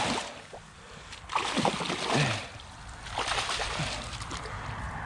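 A carp thrashing in a landing net at the water's surface, splashing in three bursts.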